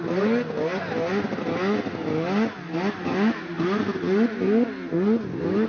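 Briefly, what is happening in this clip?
Two-stroke snowmobile engines revving up and down over and over.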